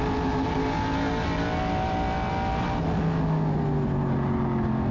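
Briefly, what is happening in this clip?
SK Modified race car's V8 engine heard from inside the cockpit at racing speed.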